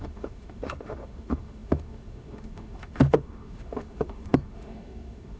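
Sharp knocks and taps as a small hooked fish thrashes on a crankbait and is handled over a foam cooler, about seven of them, the loudest a close pair just past three seconds in, over a steady low hum.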